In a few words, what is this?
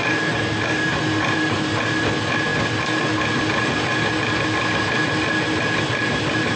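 lock pick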